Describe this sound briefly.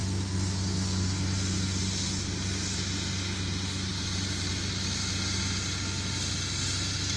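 A John Deere tractor pulling a mower runs at a distance, a steady low engine hum under a steady hiss.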